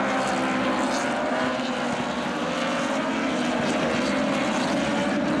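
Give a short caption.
Superbike racing motorcycles passing at speed in a pack, engines revving high with the pitch rising and falling as they go by and shift gear.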